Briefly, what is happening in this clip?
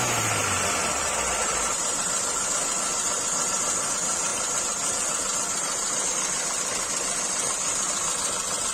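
Car engine idling under the bonnet.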